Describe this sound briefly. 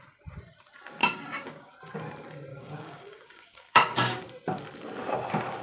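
Steel spoon scraping and clinking against an aluminium pan while stirring thick, thickening Mysore pak mixture.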